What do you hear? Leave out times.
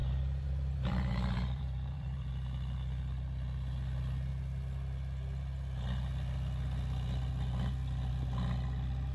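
Small crawler bulldozer's diesel engine running steadily as it pushes dirt.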